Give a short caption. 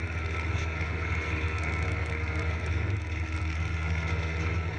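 Motorcycle engine running under way on the road, a steady low drone whose pitch rises and falls slowly with the throttle.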